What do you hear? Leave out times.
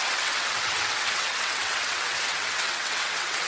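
Large audience applauding steadily: an even wash of many hands clapping.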